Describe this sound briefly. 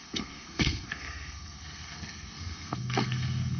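Irregular sharp metal clinks and knocks as steel spring-compressor hooks and tools are worked onto a car's front coil spring.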